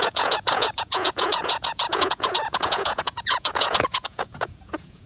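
Red squirrel chewing and cracking seeds right at the microphone: a rapid run of crunching clicks, many a second, that thins out and stops near the end.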